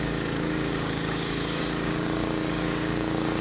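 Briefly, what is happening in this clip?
Large homemade circular saw bench ripping a thick block of old waru (sea hibiscus) timber lengthwise into boards, the blade and its drive running loud and steady.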